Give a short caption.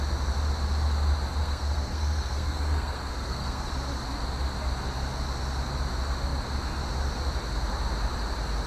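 Steady outdoor background noise.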